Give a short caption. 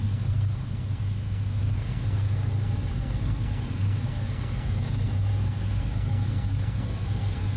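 Diesel-electric freight locomotives, a GE ET44AC leading a GE ES44AC and an EMD SD70M, running under power as they approach and pass. They give a loud, steady low drone that pulses slightly.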